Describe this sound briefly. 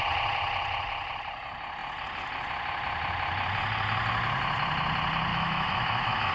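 Simulated diesel truck engine sound from an RC truck's Servonaut SM3 sound module, played through its small onboard speaker. It runs continuously and rises and falls in pitch and loudness with the throttle, dipping quieter a few times.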